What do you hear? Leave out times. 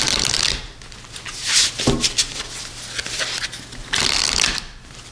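A deck of Magical Times Empowerment oracle cards being shuffled by hand, the cards flicking and slapping against each other.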